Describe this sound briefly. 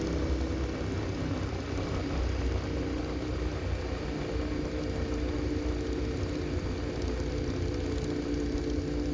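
Motorcycle engine running at a steady cruising speed, a continuous drone, with heavy wind rumble on the microphone.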